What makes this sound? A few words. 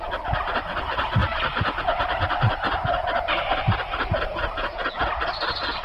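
bird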